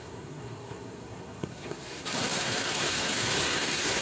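Two faint clicks, then a little past halfway the Toyota Soluna's 16-valve EFI four-cylinder engine starts suddenly and runs steadily. This is its first start after a broken timing belt was replaced, and it runs.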